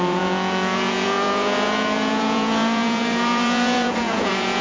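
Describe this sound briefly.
Alfa Romeo race car's engine at racing speed, revving up through the gears with the pitch dropping sharply at each change.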